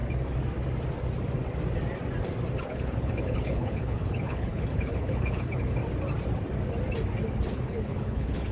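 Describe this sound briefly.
Bus engine and road noise heard from inside the passenger cabin while driving: a steady low hum whose pitch shifts a little a few times, with passengers talking over it.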